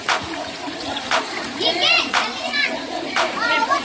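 Children shouting and squealing in high voices, with a sharp clap-like beat repeating about once a second underneath.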